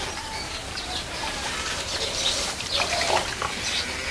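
Small birds chirping intermittently over a steady low background hum.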